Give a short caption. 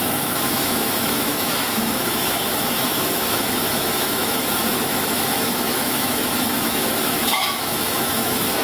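Steady rushing noise of the gas burners under a dosa griddle, with the batter cooking on the hot iron.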